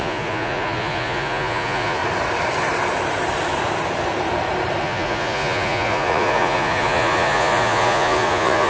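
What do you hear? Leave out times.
Steady wash of rain and street traffic: cars driving on a rain-soaked road, their tyres hissing, swelling gently as cars pass.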